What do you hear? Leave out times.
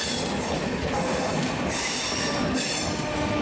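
Hyderabad MMTS electric multiple-unit suburban train running past at speed: a continuous loud rush and clatter of steel wheels on the rails, with faint high wheel squeal.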